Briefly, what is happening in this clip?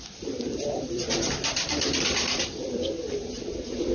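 Domestic miro pigeons cooing continuously in low, repeated coos.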